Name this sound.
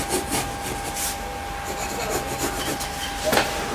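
pencil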